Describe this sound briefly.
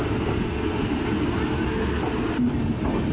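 Passenger train running along the track, heard from aboard a coach: a steady rumble with a few clacks of the wheels over rail joints.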